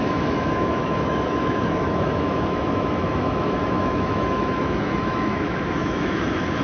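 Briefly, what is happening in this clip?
An electric inflatable blower is switched on with a click.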